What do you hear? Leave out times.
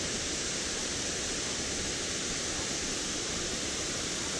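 Steady rushing of water pouring over a low dam.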